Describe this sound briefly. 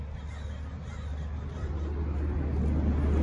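Motor vehicle rumble with wind and road noise, heard from a moving vehicle.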